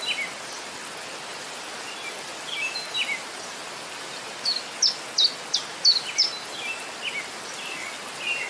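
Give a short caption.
Birds chirping in short scattered phrases over a steady hiss.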